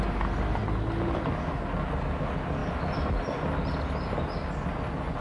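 Steady rumble of a vehicle on the move, engine and road noise, with a few faint high chirps in the middle.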